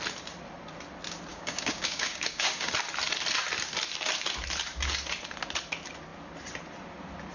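Pokémon trading cards and a foil booster pack being handled close to the microphone: irregular rustling, crinkling and card clicks. A few dull low thumps come about four and a half seconds in.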